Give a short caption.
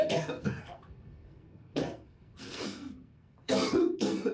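A man coughing hard in several fits.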